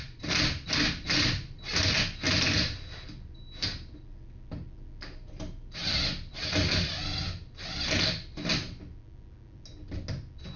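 Cordless drill/driver run in short trigger bursts, threading a flywheel puller's bolts into a small engine's flywheel: more than a dozen brief whirs with short pauses between, with a longer run of bursts about five and a half to seven and a half seconds in.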